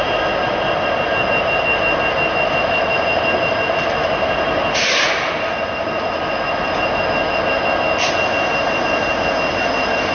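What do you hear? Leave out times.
Canadian Pacific freight train rolling slowly past, its locomotives and covered hoppers on the rails. Its wheels squeal in several steady high-pitched tones over a constant rolling noise. A handful of brief sharp noises break in, three of them louder than the rest.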